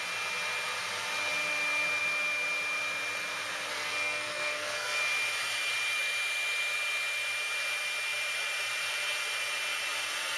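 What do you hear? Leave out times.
1995 Busellato Supereasy CNC router: a steady rushing hiss of running machinery.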